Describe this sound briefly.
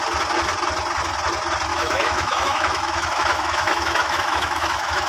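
Diesel engine of a Fuso truck idling steadily, with a fast, even low knocking beat.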